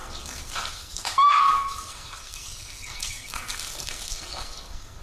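An Asian elephant gives one short, loud trumpeting call about one and a half seconds in, with faint bird chirps later.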